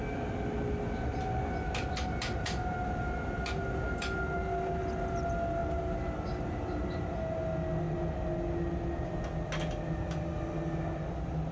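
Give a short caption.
Cab noise of a light locomotive running along the line: a steady rumble from the rails.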